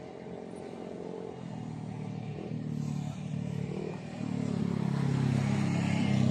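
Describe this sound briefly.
Motor vehicle engines running past, with a steady rise and fall in pitch.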